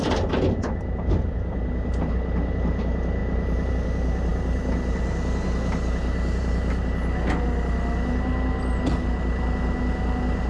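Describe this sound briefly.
Excavator bucket dumping red dirt and rock into a dump truck bed.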